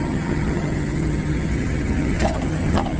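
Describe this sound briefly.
Diesel engine of a JCB backhoe loader running steadily under work as it digs and dumps soil into a tipper lorry.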